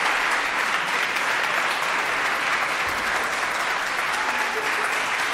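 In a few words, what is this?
applause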